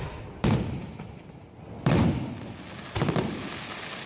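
Aerial fireworks shells bursting overhead: a sharp bang at the start, another just under a second in, one about two seconds in, a quick cluster of cracks a little past three seconds, and the loudest bang near the end, each trailing off briefly.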